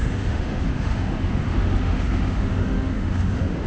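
Outdoor street ambience with a steady low rumble and no distinct events.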